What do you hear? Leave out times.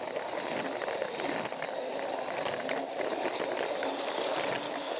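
Battery-powered Plarail toy train running along plastic track: its small motor whirs steadily, with frequent clicks and rattles from the wheels rolling over the track.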